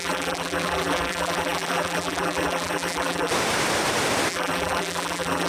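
Roberto Barrios waterfall: water pouring over broad rock ledges in an even, steady rush.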